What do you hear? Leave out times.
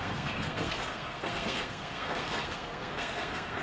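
Tezgam Express passenger coaches rolling past as the train departs. The wheels clack over rail joints in a steady stream of irregular clicks over a continuous running rumble.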